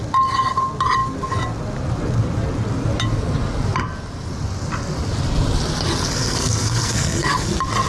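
Stir-frying: a metal utensil scraping and knocking against a hot pan, which rings with each strike, over steady frying. The sizzle swells from about halfway through, and a few more ringing knocks come near the end.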